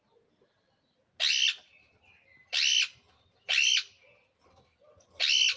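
Caged green parakeets squawking: four loud, harsh calls, each about a third of a second long and spaced a second or so apart.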